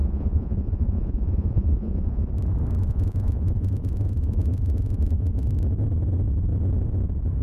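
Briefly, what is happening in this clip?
A loud, steady low rumble with no distinct events in it.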